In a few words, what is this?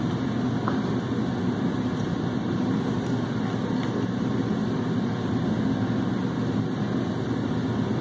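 torque wrench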